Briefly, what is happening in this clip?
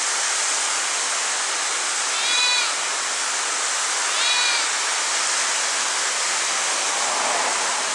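Small waves washing steadily over a rocky shoreline.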